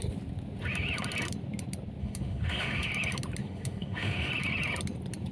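Spinning reel being cranked in spurts while a hooked fish is fought, a whirring rasp three times about every one and a half seconds.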